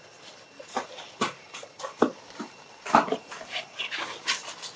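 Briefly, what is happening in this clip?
Scattered short squeaks and clicks from a long-tailed macaque mother and her newborn infant, coming at irregular moments, a few louder than the rest.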